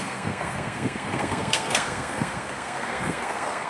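Steady road traffic passing close by, a continuous wash of engine hum and tyre noise, with a brief sharper hiss a little before the middle.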